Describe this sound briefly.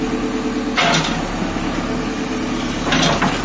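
JCB 3CX backhoe loader's diesel engine running steadily while the backhoe arm is worked, with about six sharp clanks scattered through.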